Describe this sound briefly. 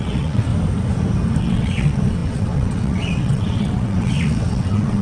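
Small birds chirping in short, irregular high notes over a steady low hum.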